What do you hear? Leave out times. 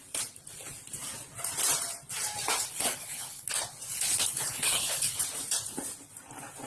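Plastic packaging and bubble wrap crinkling and crackling in irregular bursts as a taped parcel is opened and unwrapped by hand.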